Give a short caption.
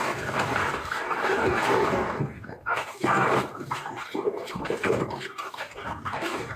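Seawater sloshing and lapping against a small boat's hull, with indistinct voices talking at times.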